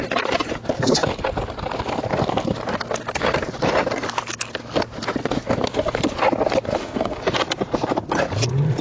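Irregular light clicks and knocks as seatbelt hardware, metal and plastic parts, is handled by hand.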